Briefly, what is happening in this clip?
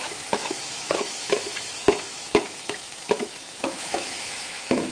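Sweet corn kernels sizzling in hot oil in a stainless steel pan, loudest as the corn goes in.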